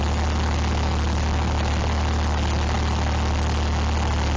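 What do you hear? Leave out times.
HTZ T-150K tractor's SW-680 six-cylinder diesel running steadily as the tractor drives, very loud and close to the microphone, with a strong low drone that holds at an even pitch.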